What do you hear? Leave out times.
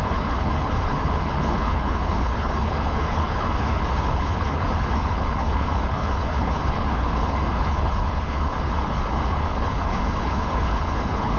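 Steady cockpit noise of an Airbus A340-600 taxiing: an even low rumble with a faint steady hum above it.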